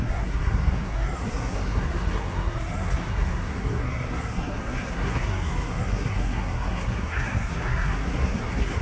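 Outdoor park ambience: a steady low rumble, with small birds chirping briefly and high-pitched again and again.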